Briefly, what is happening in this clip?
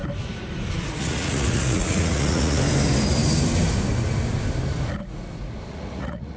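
Jet airliner passing low overhead.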